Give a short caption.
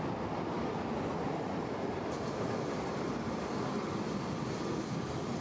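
Lisbon electric street tram running on its street rails: a steady, loud rumble and rattle of wheels on track.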